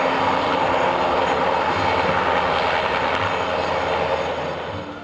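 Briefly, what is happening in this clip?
Hovering helicopter's rotor and turbine engines running steadily, heard across the water as a loud continuous noise with a pulsing low end.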